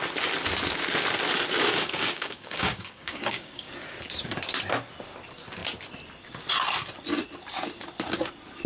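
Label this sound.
plastic bag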